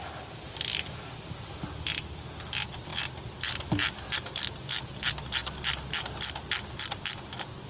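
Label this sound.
ratchet wrench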